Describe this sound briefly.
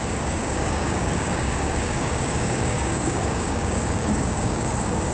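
A steady, unbroken high-pitched chorus of insects, with a low, even background noise beneath it.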